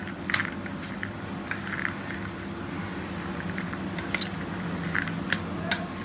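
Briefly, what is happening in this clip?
Metal spoon clinking and scraping against a stainless steel bowl as chopped vegetables and sprouts are stirred, in irregular clinks throughout, over a steady low hum.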